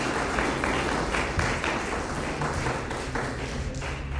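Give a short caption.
Small audience applauding.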